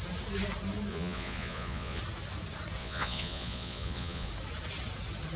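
Steady high-pitched buzzing of a forest insect chorus, with a few brief high chirps over it.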